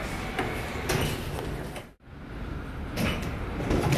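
Otis elevator doors sliding shut, a steady rumbling slide with a few clunks along the way. The sound cuts out for an instant about halfway through.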